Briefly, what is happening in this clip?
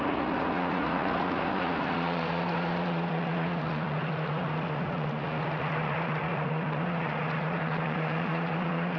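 Kawasaki SX-R 1500 stand-up jet ski's four-stroke inline-four engine running at speed over a steady rush of water and wind.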